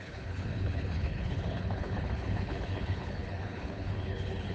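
BNSF freight train's cars rolling past close by over a short bridge: a steady rumble and rattle of steel wheels on the rails.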